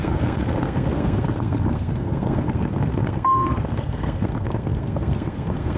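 Wood fire crackling with small pops, and about halfway through a cast iron skillet set down on the iron pot stand with a single metallic clank and a brief ringing tone.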